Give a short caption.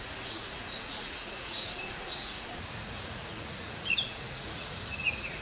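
Summer forest ambience: cicadas buzzing in a steady high drone, with short bird chirps scattered throughout. A few sharp knocks.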